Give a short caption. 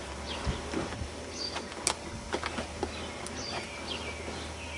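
Birds chirping and calling, many short high chirps scattered throughout, over faint outdoor background noise.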